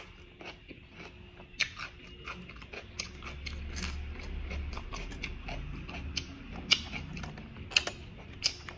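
Close-up chewing of steamed whelk meat, which is crunchy and chewy, with irregular sharp clicks of whelk shells knocking together as a hand picks through the pile. The loudest clicks come about two thirds of the way in.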